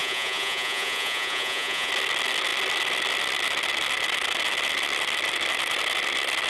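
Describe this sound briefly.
Open powerboat pulling away and building speed.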